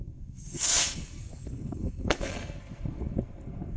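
Firework rocket going up: a brief hissing rush about a second in, then one sharp bang a little after two seconds, over a low wind rumble on the microphone.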